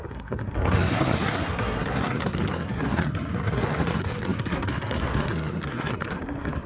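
Wind buffeting the microphone: a rumbling, gusting rush that swells about a second in and eases slightly near the end.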